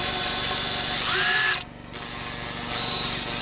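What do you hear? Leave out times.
Makita cordless drill driving screws through a roof verge tile, in several runs.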